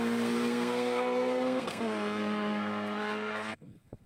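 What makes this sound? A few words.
car engine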